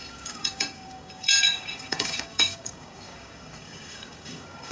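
Metal spoon clinking against a ceramic plate while scooping rice. There are several sharp clinks in the first three seconds; the loudest, about one and a half seconds in, rings briefly.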